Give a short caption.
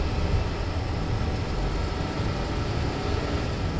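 Mercedes-Benz Citaro C2 LE city bus with a Voith automatic gearbox.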